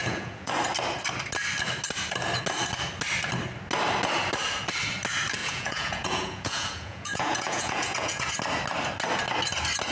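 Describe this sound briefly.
Two steel spatulas rapidly chopping and scraping ice cream and toppings on a frozen metal cold plate, a fast clatter of metal striking metal that stops briefly a few times.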